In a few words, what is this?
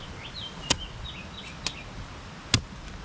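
knocks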